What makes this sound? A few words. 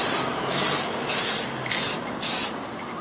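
spray can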